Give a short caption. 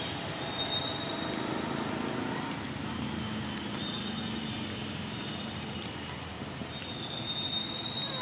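Steady outdoor background noise with a low rumble, broken by short high-pitched chirps a few times.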